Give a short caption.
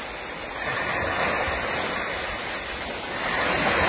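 Small waves breaking and washing up a sandy beach.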